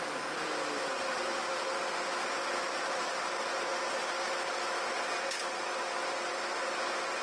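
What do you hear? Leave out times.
Steady mechanical hum with hiss, carrying a few constant tones.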